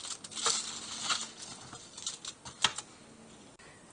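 Metal spoon stirring diced potatoes and onions in a foil-lined baking tray: a run of scrapes and clicks of the spoon against the foil and the tray over the first second and a half, with one sharp click near three seconds.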